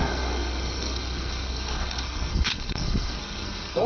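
A single shotgun shot at a skeet target about two and a half seconds in, a sharp crack with a brief echo off the surroundings. Near the end a man's voice gives a short shouted call.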